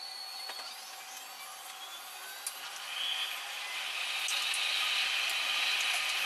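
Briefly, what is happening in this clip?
Oslo metro train running between two stations. Its motors whine upward in pitch as it pulls away and the running noise swells.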